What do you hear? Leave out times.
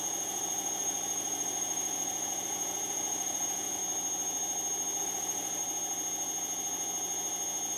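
Bosch Maxx 6 washing machine's drum spinning at high speed: a steady, high-pitched motor whine over a lower hum, holding at one speed throughout.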